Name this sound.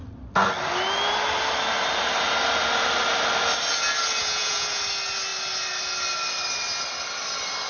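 chop saw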